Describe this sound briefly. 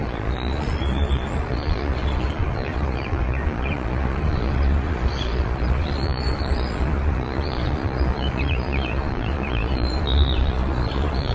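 Songbirds chirping and calling, many short notes scattered throughout, over a steady rushing outdoor background with a strong low rumble.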